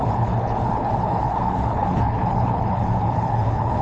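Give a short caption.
Singapore MRT train running between stations, heard from inside the carriage: a steady rumble with a constant whine.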